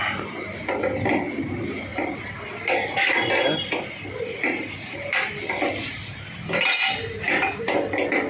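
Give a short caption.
Spanner and metal parts clinking and knocking irregularly as the bolts holding a tractor's radiator are undone.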